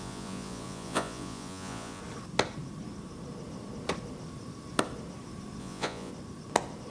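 Sharp single clicks of a laptop's keys or trackpad, seven in all, roughly one every second, over a faint steady background hum.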